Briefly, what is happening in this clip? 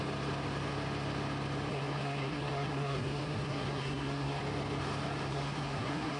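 An engine running steadily at one constant speed, a continuous even hum with no revving.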